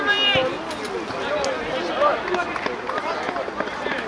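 Players shouting calls to one another during a football match, with a loud call at the start and a few short sharp knocks, likely the ball being kicked.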